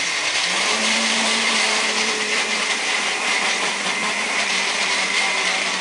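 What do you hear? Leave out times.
Countertop blender running steadily, grinding graham crackers into crumbs, with a steady motor hum under the grinding.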